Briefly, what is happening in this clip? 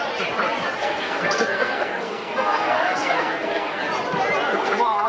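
Overlapping chatter of many people talking at once around dining tables, with no single voice standing out.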